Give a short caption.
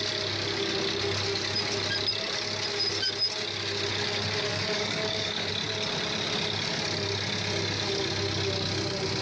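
An old farm tractor's engine running steadily under way, heard from the driver's seat, with a low, even hum.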